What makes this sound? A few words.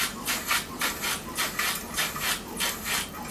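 steam engine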